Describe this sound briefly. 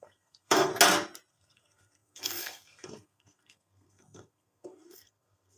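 Kitchen utensils and dishes clattering.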